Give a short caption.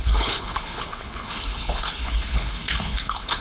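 Close-up wet mouth sounds of a person eating octopus in chili oil: irregular smacking, sucking and chewing clicks.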